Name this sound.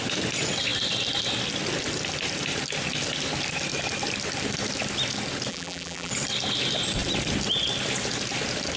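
birds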